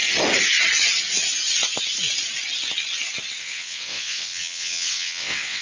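Chicken kebabs sizzling on a hot griddle pan: a steady hiss, with a louder scrape near the start and scattered light knocks and taps.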